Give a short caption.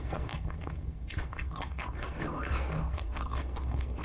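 Close-up chewing of spicy kimchi.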